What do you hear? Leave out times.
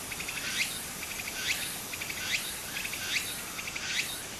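Cicadas calling.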